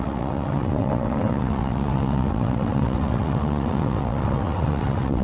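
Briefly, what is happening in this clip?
A nearby engine running with a steady low hum.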